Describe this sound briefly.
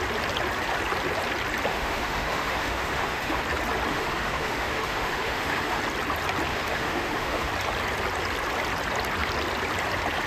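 Shallow rocky stream babbling steadily as water runs over and between the stones, an even rushing hiss with fine gurgling detail.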